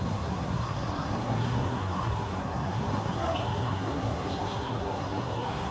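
Steady street traffic noise at a busy city junction: cars, minibuses and motorcycle taxis running, heard as a continuous low rumble without any single standout event.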